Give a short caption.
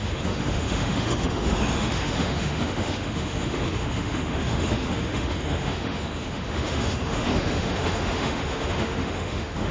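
CSX autorack freight train passing at close range: the steady noise of its steel wheels rolling on the rails as car after car goes by.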